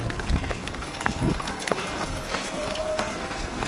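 Footfalls of many runners on an asphalt road, a scattered patter of short steps heard from within the pack, with faint voices behind.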